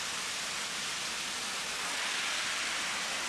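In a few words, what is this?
tram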